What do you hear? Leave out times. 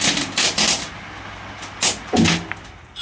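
Hands preparing ingredients up close: a string of sharp clicks, snaps and crackles.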